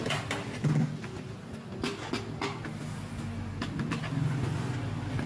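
Plastic toy phone being picked up and handled: a run of sharp plastic clicks and knocks, the loudest a little over half a second in, then three quick clicks at even spacing and a couple of fainter taps.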